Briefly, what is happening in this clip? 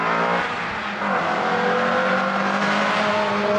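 Racing car engines at full throttle around the circuit, heard from trackside: several cars rise and fade in turn, their pitch climbing and breaking at each gear change.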